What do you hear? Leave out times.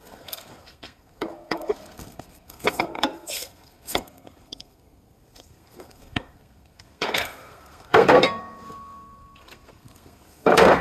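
Steel race-driver tooling clanking against a truck wheel hub in a press.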